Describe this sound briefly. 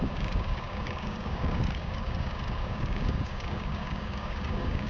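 Wind buffeting the microphone of a camera on a moving bike, over a steady rough hiss of tyres rolling on worn tarmac.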